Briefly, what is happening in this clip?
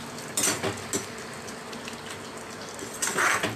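A steel spatula stirring curry in a metal kadai, with scattered scrapes and clinks of metal on the pan.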